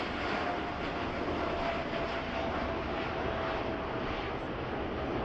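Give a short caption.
Boeing 747-8's four GEnx-2B turbofan engines at takeoff power as the jet climbs away after lift-off: a steady, loud rush of jet noise with a thin whine that slowly falls in pitch.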